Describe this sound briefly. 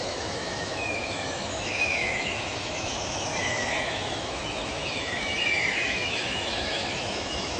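Forest soundscape: many short bird calls and chirps over a steady hiss, several of them falling in pitch, overlapping and repeating throughout.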